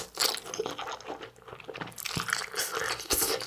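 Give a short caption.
Close-miked slurping and chewing of spicy stir-fried instant noodles, in a run of short, irregular wet bursts as mouthfuls of noodles are sucked in and chewed.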